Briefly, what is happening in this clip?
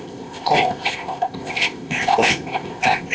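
Restored 1891 antique sewing machine, turned by its handwheel, stitching through cloth.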